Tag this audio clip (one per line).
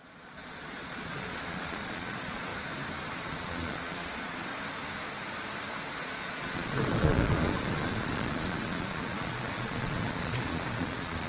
field-recording
thunderstorm
lightning
rain
thunder
weather
rainstorm
wind
nature